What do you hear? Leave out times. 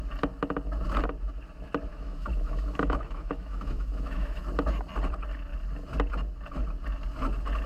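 Nacra 17 catamaran hulls running fast through choppy water: a steady rush of water and spray, with irregular slaps of chop against the hulls over a constant low rumble.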